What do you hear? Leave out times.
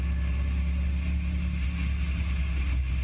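Race car engine at full throttle down a straight, climbing in revs and shifting up a gear.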